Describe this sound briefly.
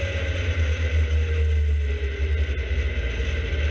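Open-cockpit sports car running at track speed, its engine heard under heavy wind rumble on the onboard microphone.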